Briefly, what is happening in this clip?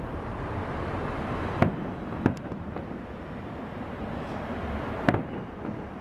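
Distant aerial fireworks display.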